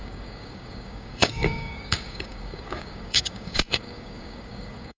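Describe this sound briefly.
Crickets chirping steadily, with a few sharp clicks and knocks from the loaded crossbow being readied on its rest.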